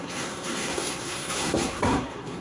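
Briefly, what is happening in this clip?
Cardboard boxes of fireworks being shifted and set down inside a larger carton: several sharp knocks.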